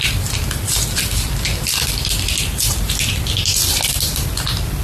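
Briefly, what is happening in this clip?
Thin plastic bag crinkling and crackling in irregular bursts as it is squeezed and handled.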